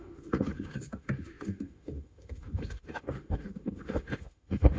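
Hands and a thin metal tool prying a fuel line off a cut-off saw's carburetor: irregular clicks, scrapes and knocks of metal and plastic parts, with a louder knock near the end.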